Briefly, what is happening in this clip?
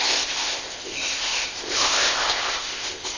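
Aluminium foil crinkling and rustling as it is folded and pressed tightly around a cooked pork butt, the crackle coming and going unevenly with each fold.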